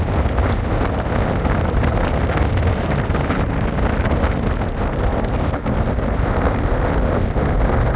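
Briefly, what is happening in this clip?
Steady rush of wind buffeting the microphone, mixed with the road noise of a moving vehicle.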